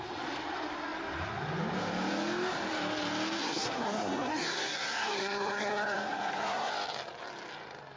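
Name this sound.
car engine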